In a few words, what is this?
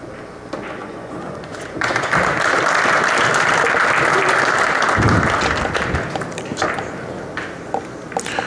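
audience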